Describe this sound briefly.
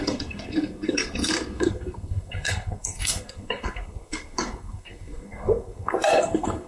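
Scattered, irregular clicks and light rustling close to the microphone.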